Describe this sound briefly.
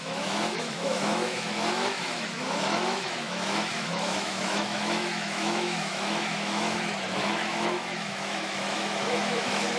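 Car engine in a burnout, revved sharply and held at high revs while the rear tyres spin and smoke.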